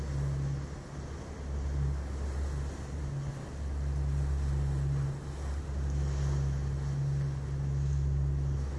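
Passenger ferry under way: a steady low drone from the boat with water rushing past the hull, and wind buffeting the microphone, which drops out briefly a couple of times.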